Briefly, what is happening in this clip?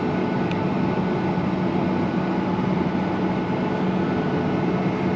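Steady in-flight cabin noise of a Boeing 737-800: the CFM56 turbofan engines' hum and air rushing past the fuselage, with a few faint constant engine tones.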